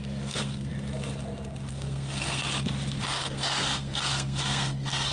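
Yard Butler steel turf plug cutter being pushed and worked down into soft lawn soil, heard as a run of short gritty scrapes as it cuts through turf and dirt, starting about two seconds in. A steady low hum runs underneath.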